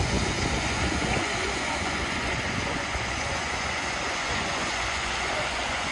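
Steady rushing hiss of large fountain jets spraying water out on a lake.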